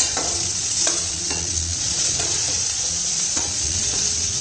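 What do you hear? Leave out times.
Chopped baby bitter gourd frying in oil with a steady sizzle, stir-fried in oil alone without water. A metal spatula stirs and scrapes it around a stainless steel pan, making irregular clicks and scrapes.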